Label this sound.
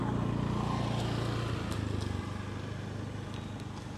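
vehicle engine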